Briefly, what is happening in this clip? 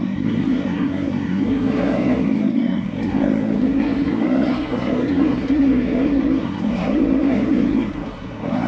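Dirt bike engine running under load on a trail ride.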